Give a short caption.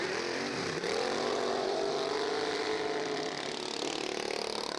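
Several racing lawn mowers' engines running hard at once, their pitches rising and falling as the mowers accelerate and back off around a dirt track.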